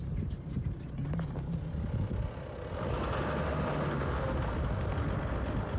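Motor vehicle running with a steady low rumble. About two and a half seconds in, a rushing hiss comes up and stays.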